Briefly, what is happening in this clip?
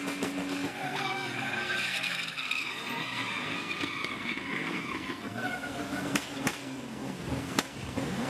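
Pickup trucks spinning donuts and drifting: tyres squealing in long wavering screeches over engines held at high revs.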